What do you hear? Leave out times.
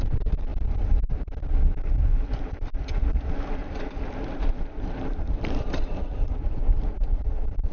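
Wind buffeting the microphone with a steady, dense low rumble while riding an e-bike.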